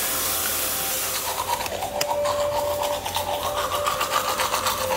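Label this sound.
toothbrush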